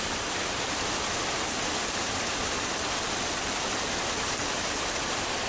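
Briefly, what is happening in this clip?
Steady rain falling, an even hiss with a couple of faint drop ticks.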